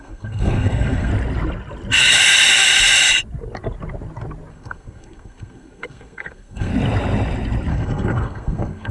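Scuba diver breathing through an OTS Guardian full face mask's demand regulator: a low bubbling rumble of exhaled air, then a louder hissing inhale with a faint whistling tone lasting about a second. After a pause of a few seconds comes another bubbling exhale.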